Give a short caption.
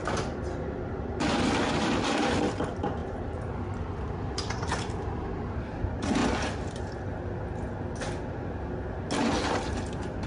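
Metal kitchen tongs digging through ice and blue crabs in a plastic cooler.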